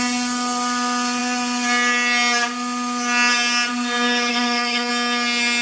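Pneumatic engraving pen (air scribe) buzzing steadily as its tip chips away hardened glue and gap filler from between fossil skull bones.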